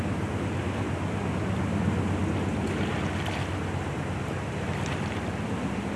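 Two GE diesel-electric freight locomotives, a Dash 9-44CW leading an AC44C6M, heard from a distance as a steady low drone with a hiss over it as they haul a loaded train.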